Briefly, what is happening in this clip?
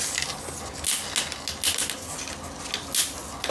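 Whole green peppers charring in a dry nonstick frying pan with no oil, giving a faint crackle and sharp, irregular pops and clicks as their skins blister and they are turned by hand.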